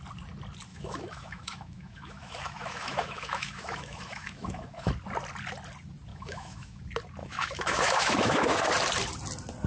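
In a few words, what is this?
fish splashing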